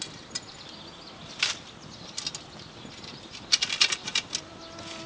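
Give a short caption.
Metal clinking and rattling as a cauldron and the steel rods of a campfire tripod are handled.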